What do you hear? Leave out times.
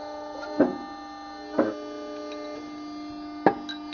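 Electric-hydraulic workshop press humming steadily with several fixed tones while it presses a pump shaft out of its ball bearings and distance sleeve.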